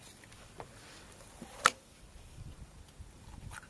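Light handling sounds of a knife cutting into a stingray, with scattered faint ticks and one sharp click about two seconds in.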